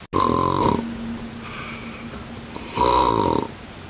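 A person's voice imitating snoring: two loud snores about two and a half seconds apart, with a faint steady hum between them.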